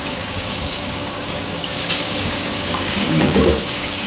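Kitchen tap running into a stainless-steel bowl of defrosted prawns in a steel sink, with water splashing as hands rinse the prawns. A brief pitched sound rises over the water about three and a half seconds in.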